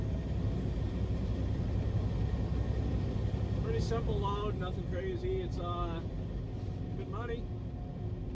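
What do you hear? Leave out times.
Peterbilt 389 semi truck's diesel engine running steadily at road speed, a constant low drone with road noise, heard from inside the cab.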